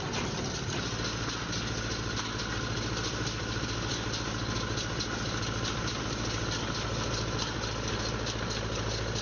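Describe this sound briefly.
Fiat 880DTH tractor's diesel engine running steadily while powering a Gallignani 146 Special small square baler. The baler's mechanism clatters in a fast repeating rhythm over the engine.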